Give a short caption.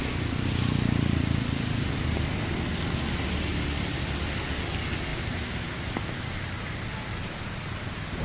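Steady rain falling on a wet street.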